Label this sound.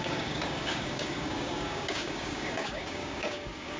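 wok spatula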